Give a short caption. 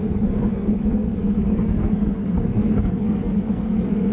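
Steady wind rush and low rumble on the microphone of a bike-mounted camera riding at race speed in a pack of road bikes.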